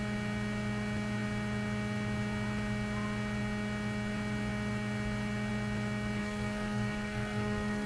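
Steady electrical hum, a low, even drone with several steady tones that does not change.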